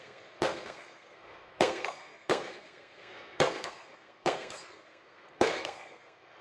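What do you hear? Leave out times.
Gunfire at a shooting range: a steady stream of shots from several shooters at irregular spacing, each with a short ringing tail.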